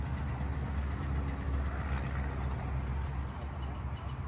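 Steady low rumble with a rushing hiss, rising and falling slightly: wind buffeting an outdoor phone microphone.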